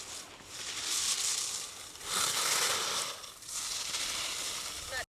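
Ski edges scraping and carving across hard snow in three surging turns, a rough hiss that swells and fades with each turn. The sound cuts off abruptly near the end.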